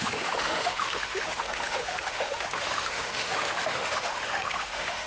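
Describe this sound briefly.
Creek water running steadily through a Bazooka gold sluice.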